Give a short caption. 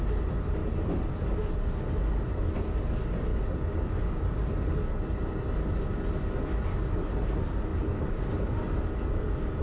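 Chiba Urban Monorail 1000 Series suspended monorail car running steadily between stations, heard from on board: a continuous low rumble with several steady humming tones over it, and a few faint clicks.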